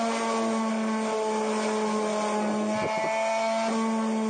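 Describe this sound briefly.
Random orbital sander running on a wooden 2x4, a steady motor hum whose pitch wavers slightly as the pad's pressure on the wood changes.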